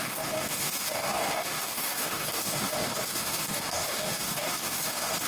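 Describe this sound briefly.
Semi-automatic wire-feed arc welding on a grooved rail: the arc crackles and sizzles steadily with many fine spitting clicks.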